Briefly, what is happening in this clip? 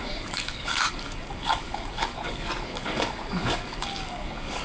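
Close-miked chewing of a mouthful of rice and fried fish, with wet mouth clicks and smacks and fingers working rice on a steel plate.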